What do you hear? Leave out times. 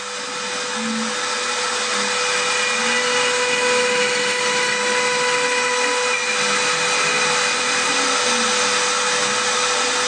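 Router spindle of a Sienci Mill One desktop CNC mill running at 30,000 rpm, a steady high whine, as a 1/8-inch single-flute endmill cuts aluminium with water as coolant. Beneath it a fainter lower hum swoops up and down again and again as the stepper-driven axes trace curves.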